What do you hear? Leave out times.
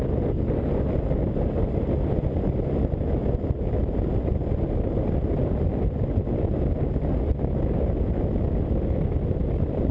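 1984 BMW R100RS's air-cooled flat-twin engine running steadily at highway cruising speed, mixed with wind rushing over the microphone.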